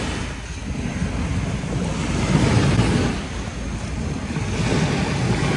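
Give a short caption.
Surf washing onto a beach.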